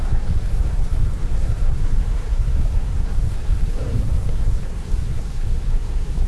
Roman Catholic church, Farna 9 street, Srem - bench wriggle
(binaural rec, please use headphones) recorded in an empty church. at the beginning just the ambience of the church, some noises from the street coming through the door. around one minute mark I started to move about on the wooden bench, pressing on it with my feet and arms. you can hear the crackle of the wood reverberated in the church. and rustle of my jacket. and my breathing. gain was set very high. (Roland R-07 + Luhd PM-01 bins)